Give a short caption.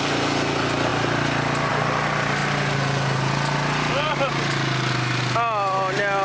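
ATV engine running, its pitch rising and falling several times over a loud steady noise.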